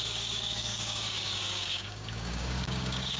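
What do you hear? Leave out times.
Foley Belsaw M-14 circle sawmill blade cutting through a log of Osage orange (bois d'arc), a very hard, dense wood.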